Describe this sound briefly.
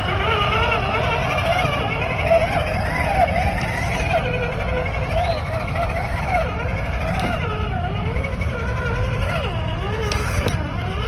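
Electric motor and gearbox of an RC scale crawler truck whining as it crawls over dirt, the pitch wavering up and down with the throttle.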